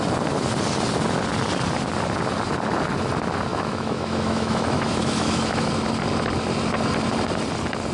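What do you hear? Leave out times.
Motorcycle engine running steadily while riding, with heavy wind rush on the microphone.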